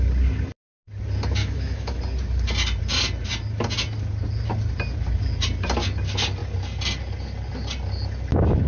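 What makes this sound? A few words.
vehicle engine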